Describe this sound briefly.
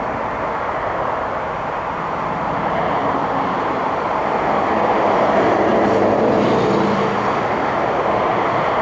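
Jet airliner engines.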